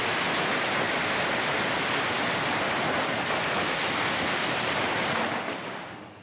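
An Indigo 10000 wala garland of firecrackers bursting in a dense, continuous rattle of bangs that blur together, thinning and fading from about five seconds in as the string burns out, with one last sharp bang near the end.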